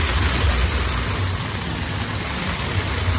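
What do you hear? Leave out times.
Steady hiss of water like rain falling.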